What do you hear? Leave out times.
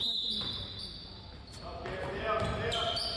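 Basketball game sounds on a hardwood gym floor: a ball being dribbled, short high sneaker squeaks and voices of players and spectators, echoing in a large gym.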